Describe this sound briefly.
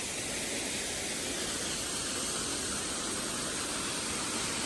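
A large waterfall pouring over a rock ledge: a loud, steady, even rush of falling water.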